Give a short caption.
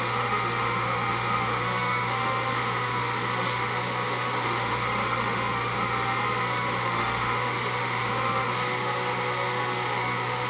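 JCB 3DX backhoe loader's diesel engine running steadily with a constant low hum while the backhoe loads soil into a tipper truck.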